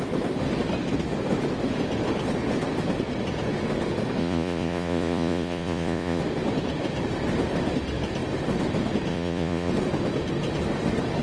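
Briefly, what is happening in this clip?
BNSF freight train cars rolling past: steady wheel-on-rail noise with clickety-clack over the rail joints.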